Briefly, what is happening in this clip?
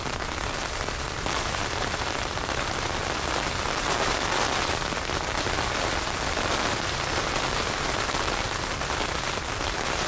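Rain falling on a nylon tent rain fly, heard from inside the sealed tent.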